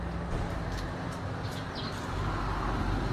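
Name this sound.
motorcycle engine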